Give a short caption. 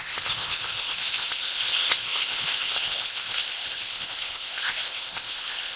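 Pan of egg Maggi noodles boiling hard on a gas stove: a steady bubbling, sizzling hiss with scattered small pops.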